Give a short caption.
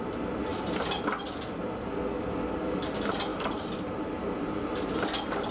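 Massey power hammer running and striking continuously, its dies hammering a red-hot pattern-welded steel sword blade to draw it out, over the steady hum of the hammer's motor.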